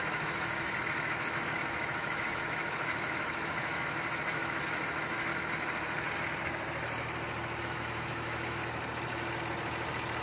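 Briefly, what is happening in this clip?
Tractor engine running steadily to drive its air compressor, with air hissing through the hose into a balloon as it is inflated.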